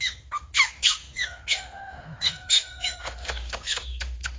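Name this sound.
monkey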